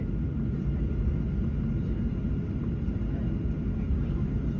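Boeing 737-800 cabin noise while taxiing, heard from a window seat over the wing: the CFM56-7B engines running at low taxi power under the rolling airliner, a steady low rumble with a steady hum.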